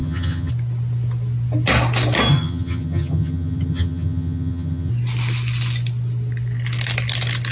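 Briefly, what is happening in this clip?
Mixed sunflower, pumpkin, sesame and flax seeds being scattered by hand from a bowl onto egg-washed dough on parchment paper: soft rustling and pattering that comes in spells.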